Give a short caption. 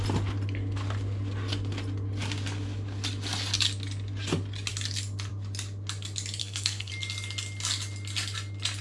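Clinking and rattling of small hard objects being handled in a kitchen, many short sharp clicks, over a steady low hum.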